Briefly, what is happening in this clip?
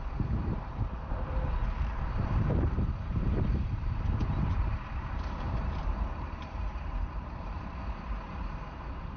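Vehicle engine idling, heard from inside the cab.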